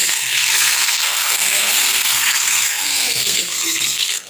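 Marinated fish sizzling in shallow oil on an iron dosa griddle (tawa) as it is turned with a spatula: a steady, loud frying hiss that drops away suddenly near the end.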